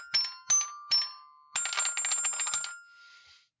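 Fisher-Price alligator toy xylophone played with its key buttons, which strike the metal plates like an old toy piano: four single chiming notes, then a quick flurry of repeated strikes for about a second that rings on briefly and fades.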